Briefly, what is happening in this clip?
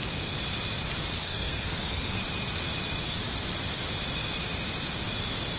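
Insects calling in high, steadily pulsing trains that swell and fade, with a few short bird chirps.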